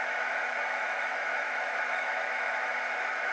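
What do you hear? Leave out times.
Electric heat gun running steadily, a constant stream of blown air with a fixed fan hum, heating a broadhead's head insert and shank so hot melt glue will flow onto it.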